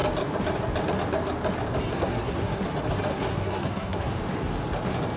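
Chapati frying in melted butter in a pan over a gas flame: a steady, low sizzle with fine crackling.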